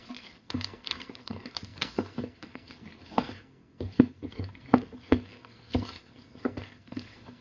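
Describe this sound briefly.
A fork beating and scraping through a thick semolina bread batter in a plastic container, a quick, uneven run of taps and clicks against the sides.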